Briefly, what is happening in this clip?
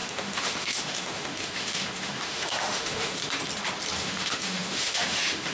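Hairdressing scissors snipping and slicing short wet hair while a comb lifts the sections: a string of short, sharp, irregular snips.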